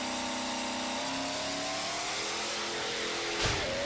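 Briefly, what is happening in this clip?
Engine running steadily.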